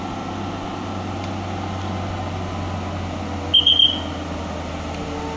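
Diesel truck engine pulling up a steep hill, a steady low drone. About three and a half seconds in there are three short high-pitched beeps.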